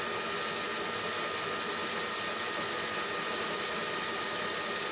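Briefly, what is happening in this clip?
Metal lathe running under power with a steady gear whine as it turns a steel workpiece in a four-jaw chuck.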